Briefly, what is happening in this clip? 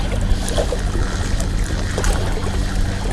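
Small waves lapping and trickling against a rocky shoreline, over a steady low rumble, with a few faint scattered clicks.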